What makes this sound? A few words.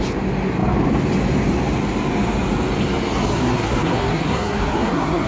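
fireworks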